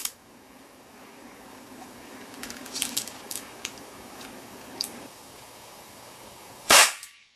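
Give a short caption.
HWS Type 26 model-gun revolver firing caps.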